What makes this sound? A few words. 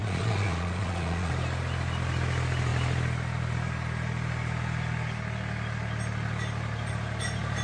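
tractor engine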